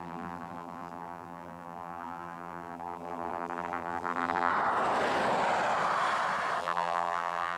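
A pickup truck passing close on the highway: tyre and road noise swells about three and a half seconds in, holds loud for a few seconds and fades near the end.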